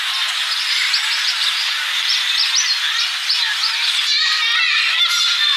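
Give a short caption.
A dense chorus of wild birds calling and chirping.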